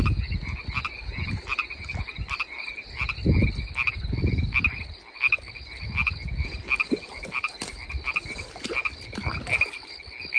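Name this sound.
frog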